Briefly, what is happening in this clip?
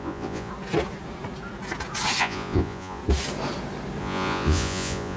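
Hands handling the cardboard packaging of a Blu-ray box set: a string of light taps, clicks and soft thumps as the disc holder, booklet and slipcase are picked up and set down, with a few brief papery swishes of card sliding against card.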